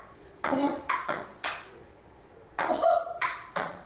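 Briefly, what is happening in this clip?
Table tennis rally.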